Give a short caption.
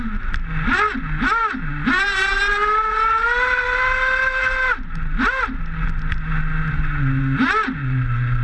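Traxxas T-Maxx 3.3 nitro RC truck's small two-stroke glow engine, heard close up from a camera on the truck. It idles.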